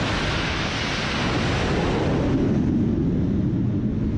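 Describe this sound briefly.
Twin jet engines of a jet-powered Chevy pickup drag truck running with afterburners lit: a loud, steady jet whine over a heavy rumble.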